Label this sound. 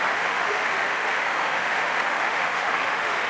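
crowd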